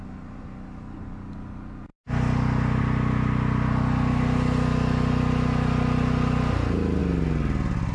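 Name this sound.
generator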